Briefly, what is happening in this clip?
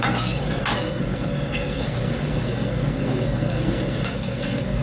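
Sliced zucchini and onion sizzling on a steel teppanyaki griddle while a chef stir-fries them with metal spatulas. Frequent sharp, irregular clicks and scrapes of the steel spatulas on the flat-top sound over the steady frying.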